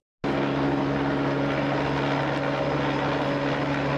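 Helicopter in flight: a steady, loud rotor and engine drone with a constant low hum, starting abruptly after a brief silence.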